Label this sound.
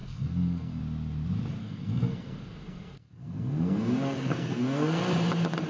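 car exhaust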